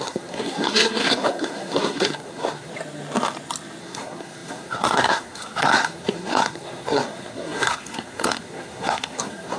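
Close-miked biting and chewing of hard, dry lumps of grey clay. There are two loud crunching bites about halfway through, then steady crunches at about one and a half a second as the lumps are chewed.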